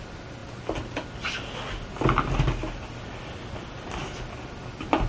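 Hands handling and pressing foam board fuselage pieces together: a few scattered soft rubbing and scraping sounds. The loudest comes about two seconds in, with another short one near the end.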